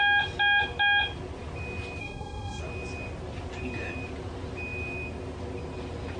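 Hospital medical equipment alarm: three quick, loud multi-tone beeps, then a fainter single high beep repeating about once a second.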